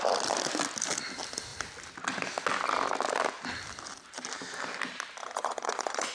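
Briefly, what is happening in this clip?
Clear plastic paint protection film crinkling and crackling in irregular bursts as it is peeled off the truck's paint and bunched up in the hands.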